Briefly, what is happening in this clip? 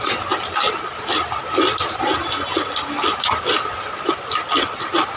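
People eating rice and chicken curry with their hands: scattered wet clicks and smacks of chewing and of fingers working the rice.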